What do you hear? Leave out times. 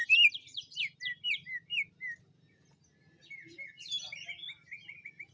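Male cucak ijo (green leafbird) singing in phrases of rapid repeated sharp, chopping notes, with short pauses between the phrases.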